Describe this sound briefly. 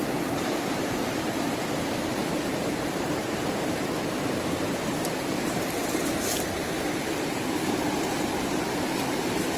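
Steady rush of flowing river water, with a couple of faint clicks.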